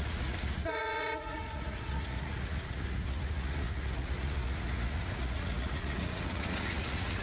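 Horn of a double-headed Indian Railways Alco WDM diesel train, one short blast about a second in. After it, the locomotives' diesel engines and the wheels on the track make a steady low rumble as the train approaches.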